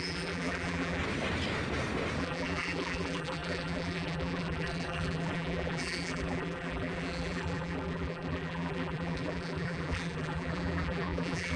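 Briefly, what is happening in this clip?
Freight train tank cars and boxcars rolling past close by: a steady rumble of steel wheels on rail with repeated clicks over the rail joints.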